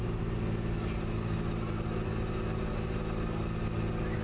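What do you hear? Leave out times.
An engine running steadily at constant speed: a continuous hum made of several steady tones, with no change in pitch or level.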